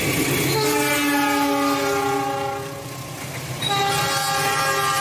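Air horn of a CC206 diesel-electric locomotive sounding twice. The first blast, about two seconds long, starts about half a second in; the second starts about three and a half seconds in and is still going at the end. Both sound over the steady rumble of the passing passenger train.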